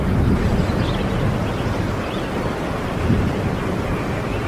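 Steady outdoor rural ambience: an even rushing hiss and rumble like wind, with a few faint high chirps.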